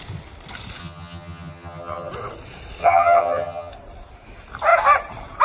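A dog giving three high-pitched, yelping barks: one about three seconds in, then two close together near the end.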